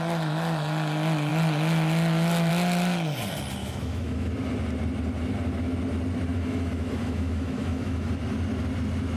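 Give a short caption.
Diesel engines of Dodge Ram pickups working hard under load as they tow a weight-transfer pulling sled, one truck after another.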